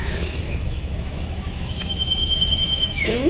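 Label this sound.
cat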